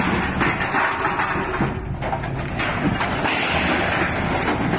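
Scrap metal clattering and crashing as a load of junk slides off a tipper truck's raised bed onto a scrap pile: a dense run of metallic knocks and scraping, with a brief lull about two seconds in.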